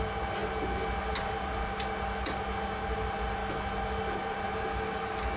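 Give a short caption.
Steady electrical hum with about fifteen light, irregular clicks and taps of plastic RC-boat parts being handled.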